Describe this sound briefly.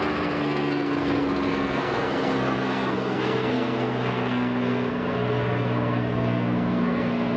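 Small helicopter flying past: a steady rotor and engine drone with rapid blade beating, its pitch sliding lower as it goes by.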